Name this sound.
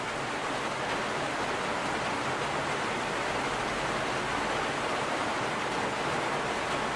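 rain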